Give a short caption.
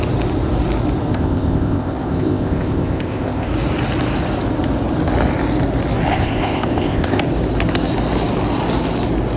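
HO-scale model train rolling along its track: a steady low hum with many light, rapid ticks over it.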